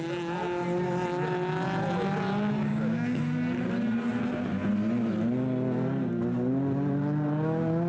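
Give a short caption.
Several autocross race cars' engines revving hard at once, their pitches rising and falling as the drivers accelerate and lift through a bend on dirt.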